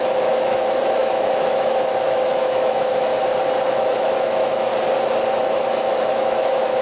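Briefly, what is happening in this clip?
Bank of small froth flotation cells running: the motors driving the impeller shafts and the aerated slurry make a steady, loud machine drone with a few fixed humming tones.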